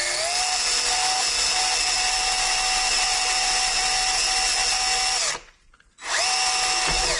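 DeWalt drill spinning up with a rising whine, then running steadily under load while drilling a detent hole for the mini lathe's feed selector lever. It stops about five and a half seconds in, runs again briefly, and stops near the end.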